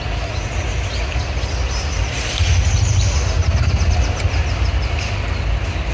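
Outdoor ambience: a low rumble that swells a little mid-way, with faint bird chirps and a quick run of high, fast ticks, and a single sharp click about two and a half seconds in.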